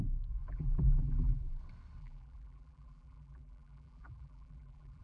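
Choppy water slapping and splashing against the hull of a plastic kayak, with heavy low thumps in the first two seconds, then a steady low wash of water.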